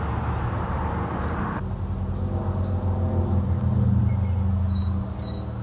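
A low, steady motor hum with faint high bird chirps near the end.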